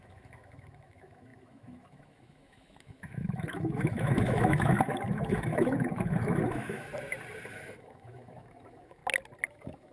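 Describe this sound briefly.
Scuba diver's exhaled bubbles gurgling out of the regulator, heard underwater.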